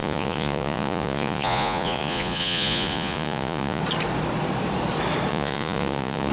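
Cutlery clinking against plates and dishes at a meal: a sharp clink about one and a half seconds in, a brief clatter near the middle and another clink about four seconds in, over a steady background hum.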